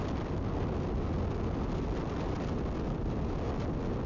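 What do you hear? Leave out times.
Steady wind buffeting on the microphone of a motorcycle at riding speed, a constant low roar with the machine's running and road noise blended in.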